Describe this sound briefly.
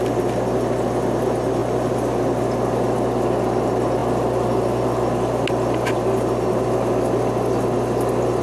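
Aquarium filtration running with a steady hum and a constant bubbling of water.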